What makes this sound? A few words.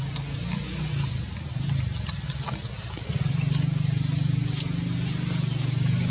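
engine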